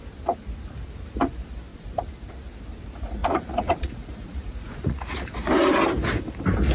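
Small scattered clicks and light taps of hands and tools handling tiny plastic model parts on a workbench, with a short, louder rustling scrape about five and a half seconds in.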